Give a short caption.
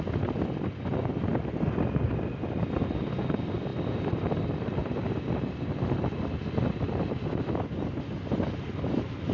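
Wind buffeting the microphone of a moving motorcycle, over the steady sound of the bike and its tyres on the road.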